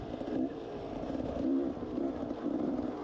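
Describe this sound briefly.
Enduro dirt bike engine being ridden hard on a narrow trail, its pitch rising and falling constantly with short bursts of throttle.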